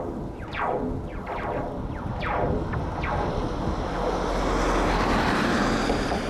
Visé, Belgium - Bridge cable
There's very much wind this morning. A cable of the bridge makes some strange sounds. I tried a recording but it was difficult with the wind pushing me, and I was alone. As it's an interesting place, I will come back with friends in aim to record this good bridge during a tempest. Friends will help me with a big plank, protecting microphones from the wind.
20 January 2018, 10:30